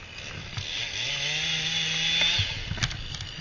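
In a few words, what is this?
chainsaw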